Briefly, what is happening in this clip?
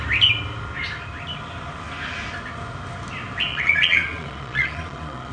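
Red-whiskered bulbuls giving short, scattered chirps and chattering calls, some singly and some in quick clusters, with a few soft clicks between them.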